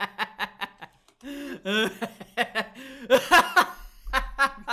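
Men laughing: short quick bursts at about five a second, then longer laughs whose pitch rises and falls.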